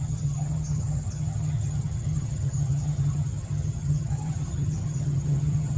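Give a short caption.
Forest ambience: a steady high-pitched insect drone, with scattered short falling bird calls over a low background rumble.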